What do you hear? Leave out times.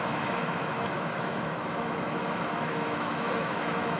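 Claas Jaguar 970 self-propelled forage harvester and a Fendt Vario tractor running together while chopping standing wheat for silage. It is a steady machinery drone with a few held tones and no breaks.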